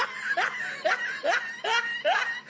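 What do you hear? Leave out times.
High-pitched laughter.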